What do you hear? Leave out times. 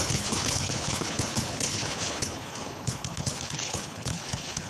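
Fireworks finale.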